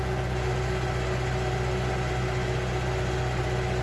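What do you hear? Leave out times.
Vintage tractor engine running steadily under way, heard from inside the cab: an even, unchanging deep drone.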